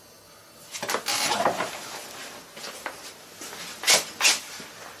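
Clattering and rustling of things being handled, starting about a second in, then two sharp knocks in quick succession near the end.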